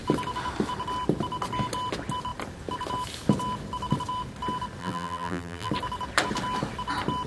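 Morse code radio telegraph signal: a high beep keyed on and off in dots and dashes, with scattered clicks and knocks underneath.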